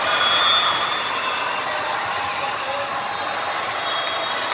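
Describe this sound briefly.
Echoing gym din of a volleyball match: many overlapping voices of players and spectators, with repeated short high squeaks and a few sharp ball impacts on the hardwood court.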